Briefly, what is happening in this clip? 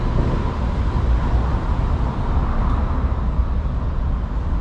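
Street traffic.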